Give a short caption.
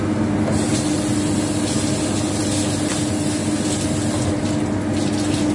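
Chopped greens steaming and sizzling under a glass lid in a pan on a gas burner.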